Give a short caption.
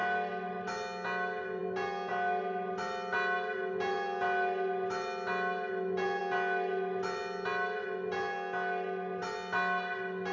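Church bells ringing a death knell (glas): the large bronze bell swung in full peal.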